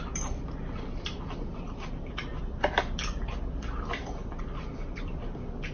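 Close-miked chewing of salad with wet mouth smacks, mixed with a metal fork stirring and tapping in a bowl, giving a run of small irregular clicks; a slightly stronger click comes about two and a half seconds in.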